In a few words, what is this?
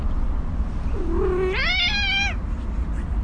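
cat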